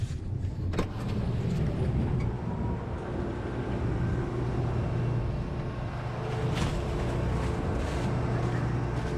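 John Deere S660 combine running with its threshing machinery engaged while it clears out, giving a loud, steady mechanical hum. A sharp click sounds about half a second in.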